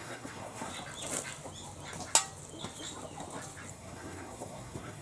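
Jaggery syrup bubbling at the boil in an iron kadai as grated coconut is tipped in from a steel plate, with a single sharp tap about halfway through and faint calls in the background.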